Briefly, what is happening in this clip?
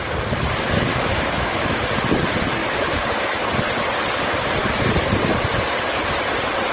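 Waterfall cascading over stepped rock ledges into a creek: a steady, even rushing of falling water.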